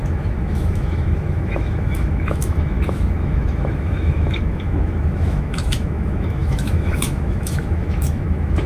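A person chewing a mouthful of burger and fries close to the microphone, with many small wet mouth clicks and smacks scattered throughout, over a steady low hum.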